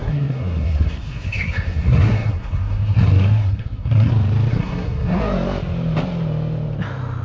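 Kawasaki Versys 650 parallel-twin motorcycle engine revving up and easing off several times as the bike rides in, turns close by and rides away.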